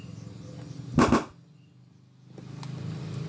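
Low electrical hum from a powered Polytron active speaker under repair. A loud thump comes about a second in, the hum drops out for about a second, then it comes back and grows steadily louder.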